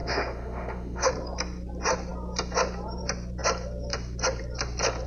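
A telephone being dialed: about a dozen quick key presses at uneven intervals.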